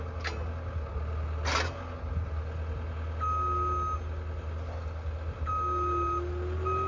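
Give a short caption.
CAT 226D3 skid steer's diesel engine running steadily, its note wavering as it works.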